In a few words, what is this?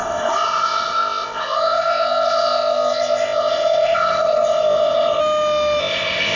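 fire engine siren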